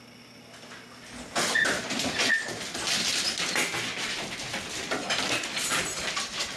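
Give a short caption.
Several dogs eating from bowls at once.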